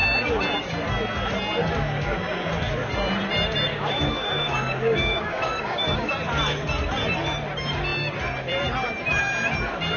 Block Party Binaural
Recording of a block party in New Orleans on Bastille Day 2017. There's a large crowd and a band playing to the left.
band, chatter, outdoor, people